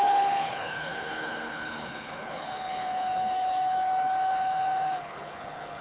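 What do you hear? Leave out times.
Electric ducted fan of a 3D-printed RC seagull model plane whining steadily at high power for a go-around.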